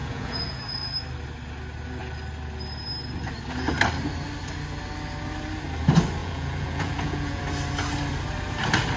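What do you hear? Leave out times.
Side-loader garbage truck's diesel engine running as the truck moves slowly along the street.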